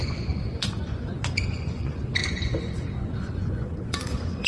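Sneakers squeaking on a sports hall floor: several short, high squeaks with a few sharp clicks between them, the loudest squeak near the end.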